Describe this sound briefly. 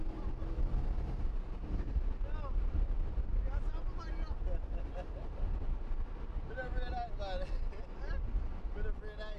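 A Corvette's 6.2-litre V8 pulling hard under acceleration, heard from inside the cabin.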